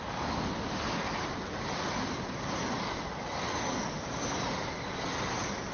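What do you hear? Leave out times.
Great Western Railway Class 800 IET train passing through the station at speed. The rush of wheels and air swells as it approaches.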